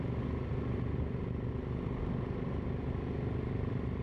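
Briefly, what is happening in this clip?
Cruiser motorcycle engine running while riding at town speed, heard from on the bike.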